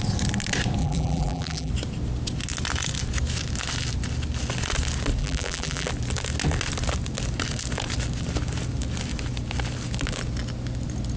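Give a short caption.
Blocks of dyed gym chalk crushed and crumbled by hand.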